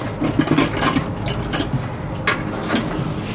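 Small metal clicks and clinks as the nuts are worked off the pillars of a brass clock movement's plate, a handful of separate ticks over a few seconds, with a faint steady hum underneath.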